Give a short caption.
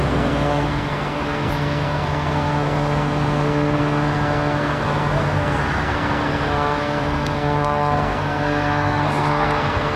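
Aircraft engine droning overhead, a steady hum whose pitch shifts slightly.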